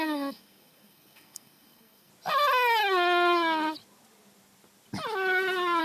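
Basset hound crying: long whining howls that slide down in pitch, each a second or more. One cry ends just after the start, a full cry comes in the middle, and another begins near the end.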